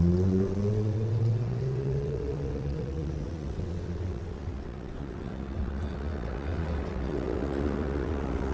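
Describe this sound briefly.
A road vehicle's engine accelerating close by.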